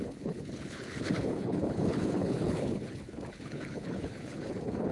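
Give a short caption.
Wind buffeting the microphone while sliding fast down a groomed ski slope, with the scrape of edges on packed snow swelling and easing with each turn.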